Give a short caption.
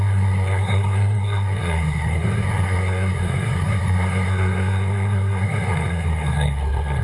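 ATV engine running hard at high revs.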